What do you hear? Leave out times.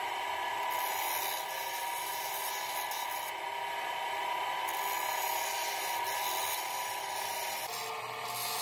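A machine tool working steel, giving a steady metallic ringing with several held tones.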